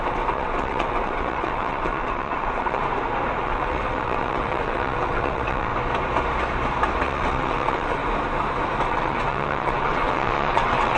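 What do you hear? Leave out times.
Passenger coaches of a train rolling steadily along the track, heard from inside a car driving alongside.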